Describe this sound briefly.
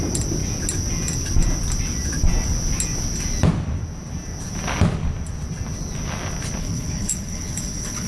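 Aerial fireworks shells bursting: about six sharp booms at irregular intervals.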